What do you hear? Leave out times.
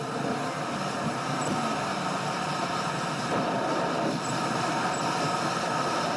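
Car driving sound heard from inside the cabin.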